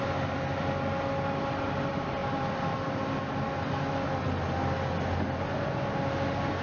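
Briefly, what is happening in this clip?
Hyundai tracked excavator's diesel engine running steadily, with a steady whining tone over it, as it works its rotating demolition grab.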